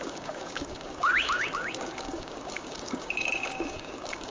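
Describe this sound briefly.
Shallow river water trickling and flowing over stones.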